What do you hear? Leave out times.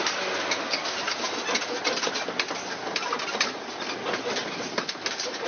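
Tourist road train rolling slowly, its engine running while the open carriages rattle, with many small clicks and knocks.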